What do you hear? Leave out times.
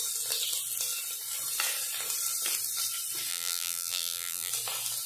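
Chopped onions sizzling in hot oil in a pressure cooker as they are pushed in from a steel plate with a spatula, the tempering stage of sambar: a steady frying hiss with a few soft knocks of the spatula against the cookware.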